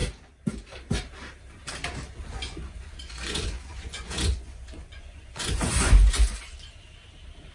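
Old kitchen cupboards being wrenched apart by hand: sharp knocks at first, then scraping and rattling of panels. The loudest part is about a second long, around six seconds in, as a panel is pulled loose.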